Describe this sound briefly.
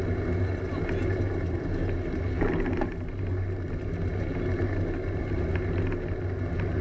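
Scooter engine running steadily at cruising speed, heard up close from the scooter itself, with a strong low hum and no marked revving.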